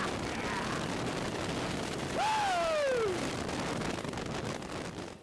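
Wind rushing over the microphone of a moving custom chopper motorcycle, with the motorcycle running underneath. About two seconds in, a single falling whoop rises above the wind.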